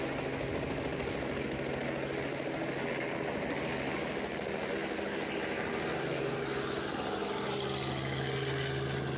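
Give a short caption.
Small two-bladed light helicopter flying low: a steady rotor and engine drone.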